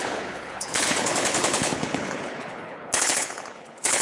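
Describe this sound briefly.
Fully automatic fire from an HK MP5K-style submachine gun: long strings of rapid shots with only brief breaks.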